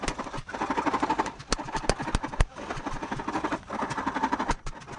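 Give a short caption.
Small hammer tapping rapidly on brass sheet, with a few sharper, louder strikes among the fast taps.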